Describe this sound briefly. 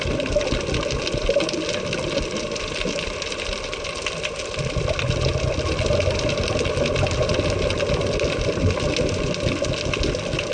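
Muffled underwater noise heard through a camera's waterproof housing.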